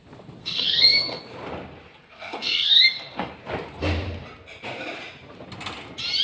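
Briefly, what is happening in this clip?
Canary chirping.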